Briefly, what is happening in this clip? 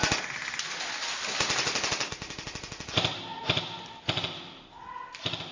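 Airsoft electric guns firing in rapid full-auto bursts, strings of fast clicks broken by short pauses.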